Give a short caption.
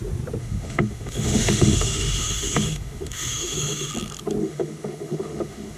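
Water and wind around a small kayak with light knocks of gear.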